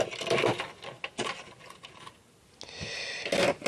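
Scattered light clicks and knocks, then a short hiss about three seconds in, followed by a sharp click.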